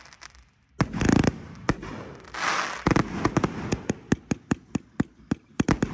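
185-shot firework cake firing: after a short lull, a loud burst about a second in, then from about three seconds in a rapid string of sharp bangs, several a second.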